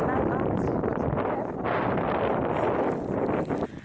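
Wind blowing across a phone's microphone outdoors: a loud, low rushing noise with a brief dip about two seconds in.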